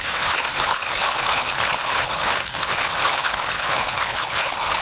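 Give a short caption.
1Zpresso E-Pro hand coffee grinder being cranked steadily, its burrs crunching through whole coffee beans at a pour-over grind. The grinding breaks off briefly a few times.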